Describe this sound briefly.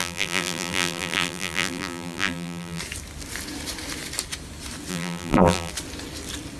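Gloved hands unscrewing a threaded spindle piece from a 1950s Wolf Cub drill's metal housing.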